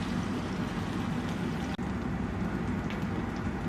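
Hot oil sizzling steadily in a frying pan as minced garlic, ginger and sliced green chillies fry, with a few small crackles. The aromatics are being fried until their raw smell cooks off.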